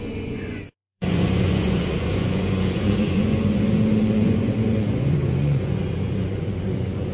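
A small bird chirping over and over, one short high note about three times a second, over a low steady background hum. The sound cuts out for a moment about a second in.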